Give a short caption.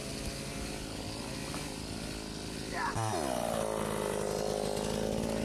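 Stihl chainsaw cutting teak.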